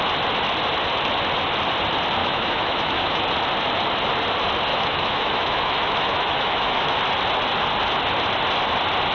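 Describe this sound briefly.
Waterfall of several strands plunging into a pool, its spray falling like heavy rain onto the surrounding leaves: a loud, steady rush of water.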